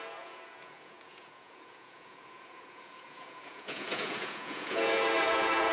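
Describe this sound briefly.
CSX diesel locomotive's air horn sounding four blasts, long, long, short, long, the standard signal for a grade crossing, as the freight train approaches. The rumble of the locomotive and its wheels on the rails grows under the last three blasts, which are the loudest.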